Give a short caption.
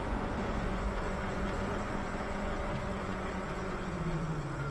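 Lyric Cycles e-bike's electric motor whining under power.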